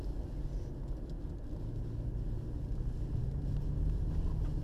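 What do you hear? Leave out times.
Vehicle engine and driving noise heard from inside the cabin: a steady low rumble with the engine note rising and falling as the car speeds up and slows, and a couple of sharp clicks late on.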